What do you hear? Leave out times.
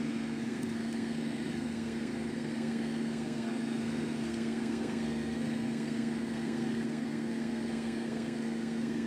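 Fishing boat's engine running steadily at a constant speed, a loud, unbroken hum.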